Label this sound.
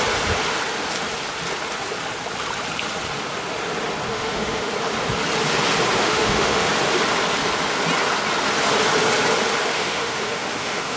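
ocean waves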